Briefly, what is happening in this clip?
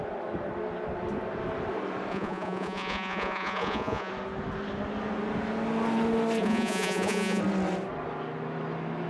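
Historic single-seater formula racing cars passing at speed, several in turn, their engines rising in pitch and dropping at each gear change. Gusty wind rumbles on the microphone.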